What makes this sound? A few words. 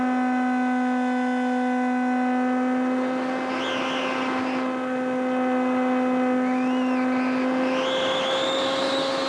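RC plane motor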